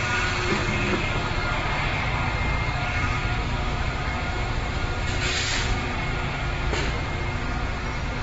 Ln., Sec., Nanjing E. Rd., Songshan Dist. - Traditional markets
Taipei City, Taiwan, 29 October